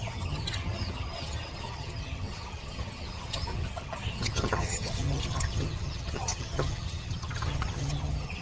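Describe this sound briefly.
Domestic hen clucking and her chicks peeping, faint.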